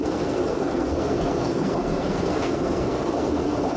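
Aquarium water trickling and splashing steadily, the constant running-water noise of the tanks' filtration and plumbing.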